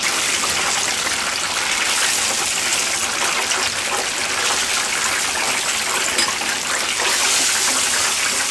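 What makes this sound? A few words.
tap water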